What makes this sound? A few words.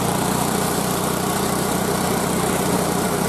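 small engine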